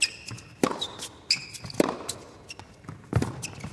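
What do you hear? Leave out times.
Tennis rally on an indoor hard court.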